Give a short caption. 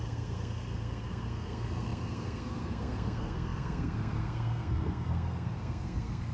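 Road traffic: engines and tyres of vehicles driving past.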